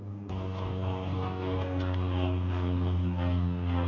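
A steady engine hum at a constant low pitch, a motor running evenly without revving. It starts about half a second in.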